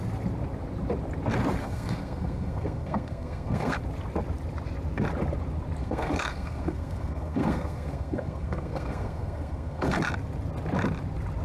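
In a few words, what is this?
water on hull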